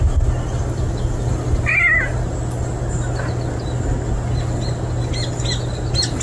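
A cat meows once, a short call about two seconds in, over a steady low rumble; a few faint short clicks follow near the end.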